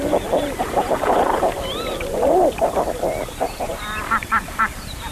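Geese honking in a noisy jumble: overlapping rising-and-falling honks of Canada geese, then, about three and a half seconds in, a quick run of short, higher nasal honks from white domestic geese.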